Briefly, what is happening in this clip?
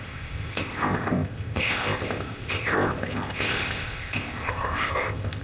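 A metal spatula scraping and clinking against the sides and bottom of a metal kadai as thick chicken curry is stirred, in irregular strokes.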